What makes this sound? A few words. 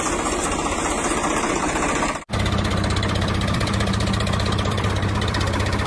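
tractor engine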